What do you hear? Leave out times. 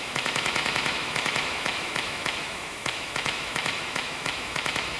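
Many small loudspeakers sounding dense, overlapping rapid clicks: Arduino-driven Morse code pulses.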